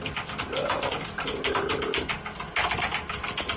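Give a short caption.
Typing on a computer keyboard: several short runs of quick key clicks with brief pauses between them.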